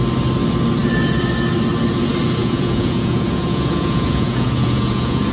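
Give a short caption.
Hydraulic scrap metal baler running, a steady low hum from its hydraulic pump and motor as the press lid swings.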